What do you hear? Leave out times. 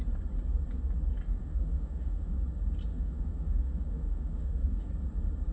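Freight train of covered hoppers and tank cars rolling past at a distance: a steady low rumble with a few faint clicks.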